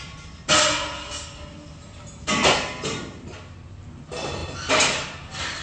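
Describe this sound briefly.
Paint roller on an extension pole rolling paint across a plastered ceiling.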